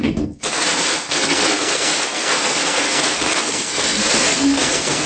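Clear plastic packaging bag crinkling steadily as it is pulled open to take out a hoodie, starting about half a second in.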